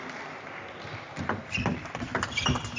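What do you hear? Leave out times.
Table tennis rally.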